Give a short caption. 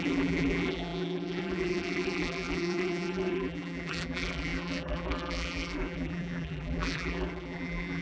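Motocross dirt bike engine at full riding pace, revving up and falling off over and over as the rider throttles, shifts and lets off through jumps and turns, with the rush of wind over the helmet microphone.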